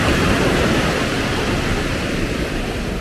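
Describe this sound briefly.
Sea waves washing onto a beach, with wind buffeting the microphone.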